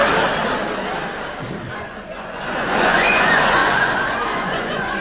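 Studio audience laughing: a loud wave of laughter that dies down about one and a half seconds in and swells up again about two and a half seconds in.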